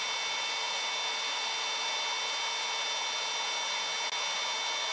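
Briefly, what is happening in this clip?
Milwaukee FUEL cordless right-angle drill running steadily while drilling a hole, with a constant high whine over the motor noise.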